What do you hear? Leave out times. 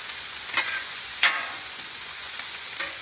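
Chicken breasts and broccolini sizzling on a hot steel flat-top griddle. Two metal spatulas clack and scrape on the griddle surface as the food is tossed and moved.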